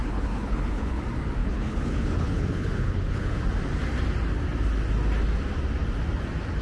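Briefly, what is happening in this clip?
Road traffic on a town street, cars passing, over a steady low rumble.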